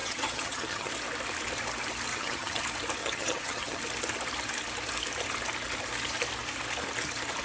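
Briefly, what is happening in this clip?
Water running steadily down an Angus Mackirk Mini Long Tom sluice, an even trickling wash with a faint steady hum underneath.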